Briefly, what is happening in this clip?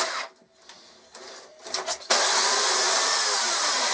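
Dolmar electric chainsaw cutting into a block of wood, its motor pitch dipping and recovering as the chain bites.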